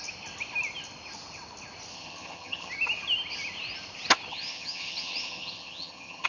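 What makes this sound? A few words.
bamboo stake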